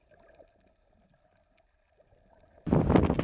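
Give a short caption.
Muffled underwater sound of a snorkeling camera: mostly quiet with a faint steady hum.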